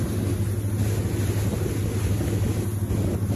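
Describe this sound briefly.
Small motorboat's engine running steadily underway, a low drone with the rush of water along the hull.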